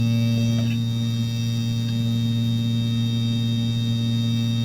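Home-made hot air gun running steadily with a low electrical hum, blowing hot air onto the microcontroller to melt its solder; a faint tick about a second in.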